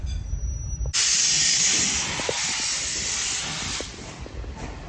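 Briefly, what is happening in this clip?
A low rumble.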